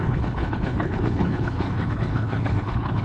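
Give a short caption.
Boat engine running steadily at slow trolling speed: an even low hum with no change in revs.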